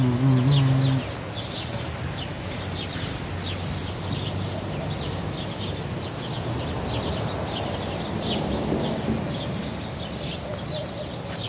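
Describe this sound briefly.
Small birds chirping in short, quick calls over and over.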